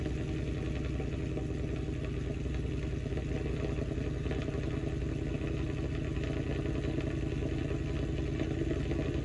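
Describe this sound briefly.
Mercedes-Benz CLS 55 AMG's supercharged 5.4-litre M113K V8 cold-started.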